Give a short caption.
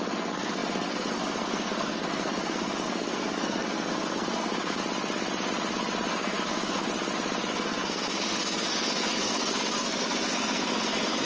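Large homemade circular sawmill blade spinning steadily on its shaft-driven rig, a loud machine drone with steady tones.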